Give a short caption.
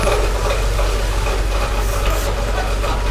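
Rainy outdoor ambience under a shelter, a steady low rumble of traffic.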